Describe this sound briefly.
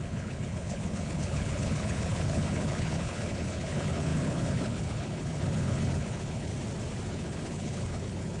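Twin ALCO WDM-3D diesel locomotives chugging hard under power as an express train approaches, the deep engine beat growing steadily louder along with wheel and rail noise.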